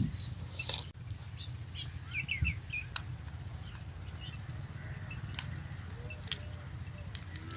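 A buffalo tearing and munching grass in the first second, then small birds chirping with a few sharp clicks over a low steady rumble. Near the end a water buffalo begins a long moo.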